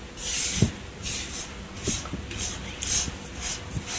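Spoon stirring semolina roasting in ghee in a pan: faint, regular scraping strokes, about two a second.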